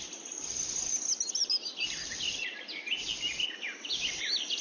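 Songbirds chirping and trilling throughout, with short scratchy hisses about once a second as a wooden stick is drawn through sand in strokes.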